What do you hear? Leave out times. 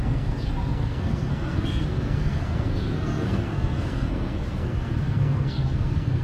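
Outdoor city street ambience: a steady low rumble of traffic with a few short high chirps scattered through it.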